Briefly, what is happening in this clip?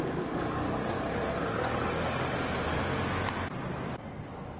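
City street traffic: a steady rumble of car engines and road noise.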